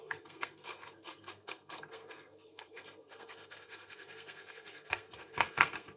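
Flour being sifted through a steel wire-mesh sieve over a mixing bowl: the sieve is shaken and tapped, giving a quick run of soft rasping taps, with a few louder taps near the end.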